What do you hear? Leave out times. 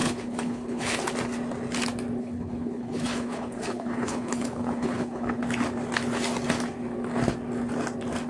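A person chewing and biting pizza close to the microphone: a run of crisp crunches and clicks, with a steady low hum underneath.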